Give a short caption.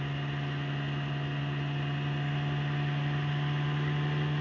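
1960 Evinrude 5.5 hp Fisherman two-cylinder two-stroke outboard motor running under way.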